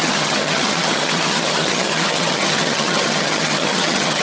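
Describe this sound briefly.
Mountain stream running over rocks and small cascades: a steady, unbroken rush of water.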